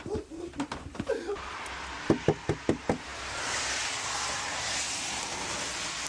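Five quick knocks on a door in a steady rhythm, then a steady hiss.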